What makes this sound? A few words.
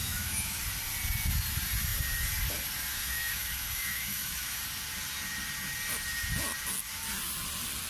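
ambience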